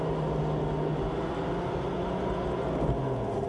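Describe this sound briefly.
Car engine and road noise heard from inside the cabin while driving, the engine pitch shifting with speed and gear changes.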